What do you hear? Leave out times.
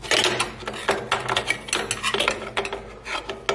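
Metal clicks and clinks of hand tools and burner parts being handled as the nozzle and electrode assembly is taken out of an oil burner.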